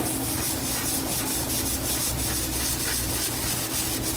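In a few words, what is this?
pastel applicator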